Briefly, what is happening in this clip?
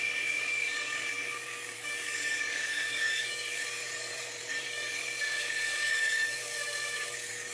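Benchtop bandsaw running and cutting a mahogany spoon blank with a cast-resin handle, the blade sawing steadily through the wood.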